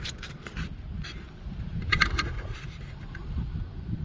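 Low wind rumble on the microphone, with a few short scrapes in the first second and a brief squeak about two seconds in.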